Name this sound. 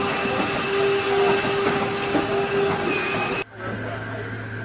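aircraft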